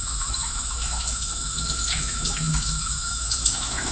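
Water running steadily from a single-lever kitchen faucet into a stainless steel sink as hands are rinsed under the stream.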